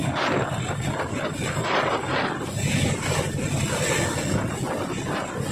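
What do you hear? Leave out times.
Boeing CH-47 Chinook tandem-rotor helicopter hovering low at close range: its twin turboshaft engines and two rotors run loud and steady, with the rapid beat of the blades and a thin high whine.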